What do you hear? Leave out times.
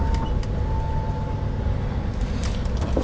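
Scania truck's diesel engine running steadily at low speed under a heavy grain load, heard inside the cab as a constant low rumble.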